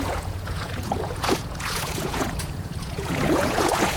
鎮海村, Baisha Township - On the bank
On the bank, Waves and tides, Aircraft flying through
Zoom H6 + Rode NT4
Penghu County, Baisha Township, 22 October 2014, ~10:00